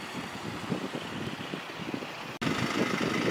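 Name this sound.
vehicle engine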